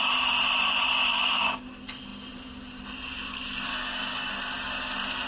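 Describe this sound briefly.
Sound decoder of a Jouef 140 C H0 model steam locomotive playing its injector effect (function F10) through the model's small speaker.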